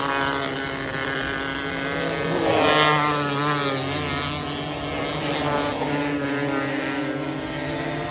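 Several 270 micro sprint cars running laps on a dirt oval, their engines revving at high pitch; one passes close at the start and another about three seconds in, its pitch dropping as it goes by, with more engines running on around the track.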